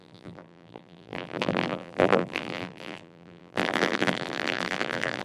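Plastic bag crinkling as it is handled: short bursts of rustling from about a second in, then a steadier stretch of crinkling over the last two seconds.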